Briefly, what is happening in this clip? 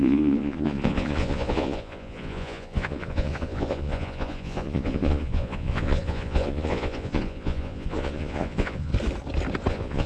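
2020 Norco Sight mountain bike descending a dirt trail: tyres rolling over dirt, rocks and roots, with a constant clatter of rattles and knocks from the bike and a rumble of wind and ground noise.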